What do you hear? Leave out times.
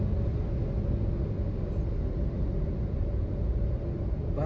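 Steady rumble of a road vehicle driving through a road tunnel: tyre and engine noise with a constant hum, and a few brief faint clicks.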